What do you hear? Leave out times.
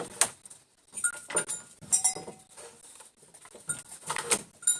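Goats bleating, with many sharp clicks and knocks scattered throughout.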